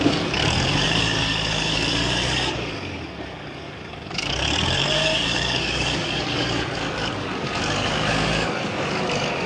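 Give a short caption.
Wheel loader's diesel engine working, revving up and down again and again.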